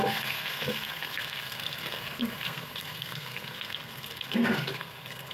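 Lentil-paste fritters deep-frying in hot ghee: a steady sizzle with fine crackling. A few knocks of a steel slotted spoon against the pan, most near the start and toward the end.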